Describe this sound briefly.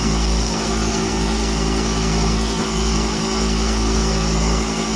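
Small engine running at a constant speed with a steady multi-pitched hum and a low rumble: a portable generator.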